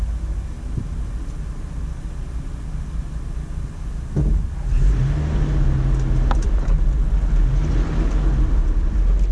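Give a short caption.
Toyota FJ Cruiser's 4.0-litre V6 pulling through deep sand over a heavy low rumble, its pitch rising and falling with the throttle, with a few sharp knocks along the way.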